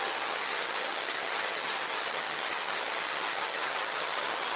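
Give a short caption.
Whitewater rapids of a mountain river, a steady, loud rushing of water pouring over and around rocks.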